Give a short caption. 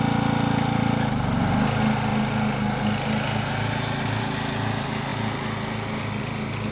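Riding lawn mower engine running at a low, steady speed.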